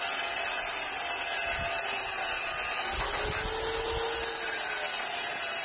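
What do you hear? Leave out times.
Stick arc welding on steel.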